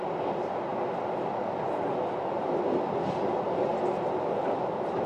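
Passenger train running through a rail tunnel, heard from the driver's cab: a steady, even rolling noise of wheels on rail with no clear rhythm.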